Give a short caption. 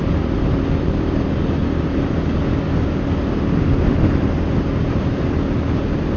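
Royal Enfield Classic 350's single-cylinder engine running steadily at full throttle in fifth gear, flat out near its top speed of about 120 km/h, with wind rushing over the microphone.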